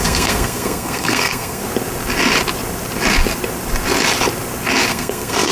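A person chewing something crunchy with the mouth close to the microphone: soft crunches about once a second.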